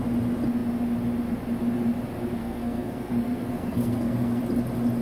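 Large CNC vertical turning lathe running with a big steel ring workpiece spinning on its table: a steady machine hum with a low tone that pulses slightly.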